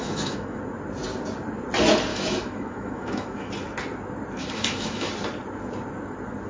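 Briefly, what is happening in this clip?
Sporadic sharp clicks and knocks of parts being handled on a workbench.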